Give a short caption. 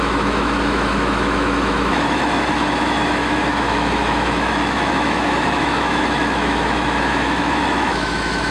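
Fire engine running steadily, its pump drawing water through a hard suction hose from a pond.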